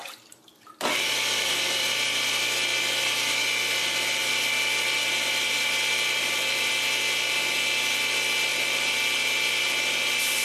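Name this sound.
belt grinder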